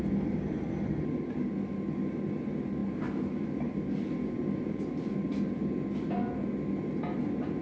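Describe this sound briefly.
Gas forge with an electric blower running with a steady rushing noise and hum.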